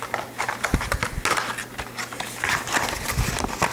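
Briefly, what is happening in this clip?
Off-camera handling of parts and packaging: scattered crinkling, crackling and sharp clicks, with a few dull knocks, over a steady low hum.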